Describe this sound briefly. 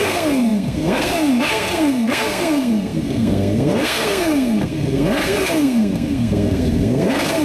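Sport motorcycle engine idling steadily.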